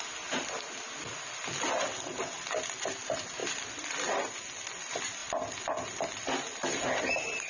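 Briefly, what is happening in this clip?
Fried rice sizzling in a nonstick pan while a wooden spatula stirs and tosses it, with runs of quick knocks and scrapes of the spatula against the pan over a steady sizzle.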